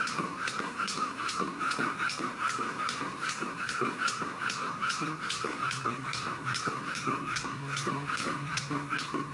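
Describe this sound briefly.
Skipping with a jump rope.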